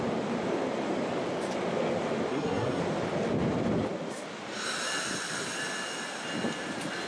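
Amtrak Northeast Regional passenger train standing at the platform, running with a steady low rumble that swells just before the middle. About five seconds in, a high-pitched whine of several steady tones starts and holds, with the train about to depart.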